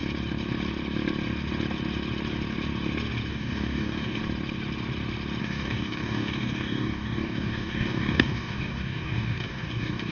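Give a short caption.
Dirt bike engine running steadily while riding over a gravel railway bed.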